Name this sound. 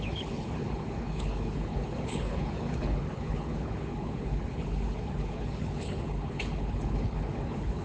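diesel train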